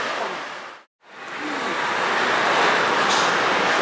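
Steady rushing background noise that fades out to a moment of silence about a second in, then fades back up.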